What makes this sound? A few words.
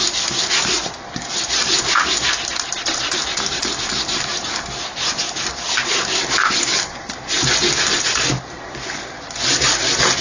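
hands rubbing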